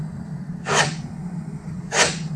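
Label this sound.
filler spreader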